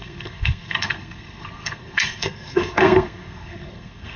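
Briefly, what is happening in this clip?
Scattered light clicks and taps as a gloved hand unscrews the oil drain plug from an engine oil pan.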